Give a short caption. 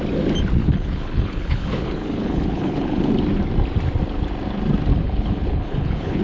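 Wind buffeting the microphone aboard a small fishing boat at sea, over a steady low rumble of the boat on the water, with a few sharp knocks.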